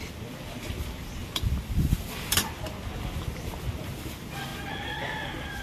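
A rooster crowing: one long call near the end. Before it, a few sharp clicks and low thumps.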